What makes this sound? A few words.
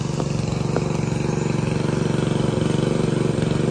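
engine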